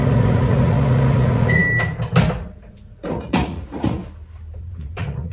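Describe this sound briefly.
Microwave oven humming as it runs a short reheat of a bead-filled heating pad.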